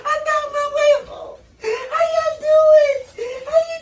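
Small dog whining and howling in long, drawn-out, high-pitched cries, several in a row with short breaks, in excitement at greeting its owner.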